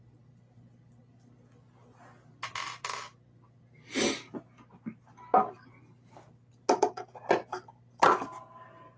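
Knocks, clicks and rustles of an electric guitar being handled and turned over, with small metal clinks of loose screws, starting about two and a half seconds in. The loudest knock comes about seven and a half seconds in and leaves a brief ringing tone.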